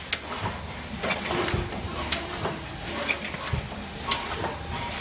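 Automatic bottle filling and capping line running: small bottles clink and knock against each other and the guides on the rotary feed table in an irregular clatter, over a steady low hum from the machinery.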